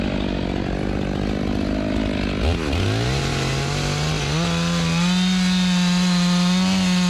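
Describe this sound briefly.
Stihl two-stroke chainsaw cutting into the trunk of a big poplar, held at high revs. The engine pitch drops and climbs back up several times as the throttle is eased and opened again.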